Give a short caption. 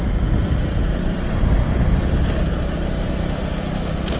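Motorcycle engine running at a steady road speed, with a steady low rumble of wind and road noise on the bike-mounted microphone.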